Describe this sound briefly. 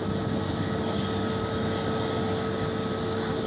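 Jet airliner's turbofan engines running at taxi power: a steady drone with a constant high whine over it.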